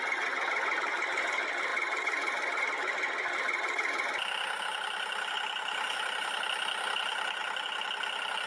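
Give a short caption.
A small motor running steadily with an engine-like drone.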